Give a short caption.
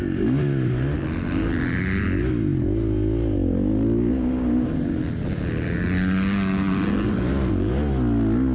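Dirt bike engine heard from the bike's own on-board camera, revving up and down again and again as the rider opens and closes the throttle through the turns and straights of a motocross track.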